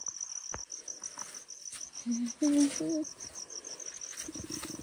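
Cricket chirping steadily in a fast, even pulse. A faint voice is heard briefly about halfway through.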